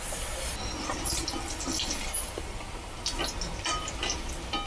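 Vegetable Manchurian balls sizzling as they deep-fry in hot oil in a wok. Near the end come a few light clinks as a wire strainer and spatula work the pan to lift them out.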